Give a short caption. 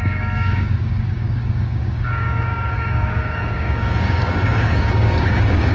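Norfolk Southern diesel locomotive leading the geometry train sounds its horn in the grade-crossing pattern.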